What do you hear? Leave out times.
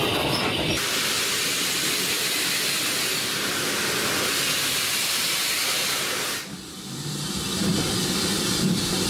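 BR Standard Class 4 2-6-4T steam tank locomotive.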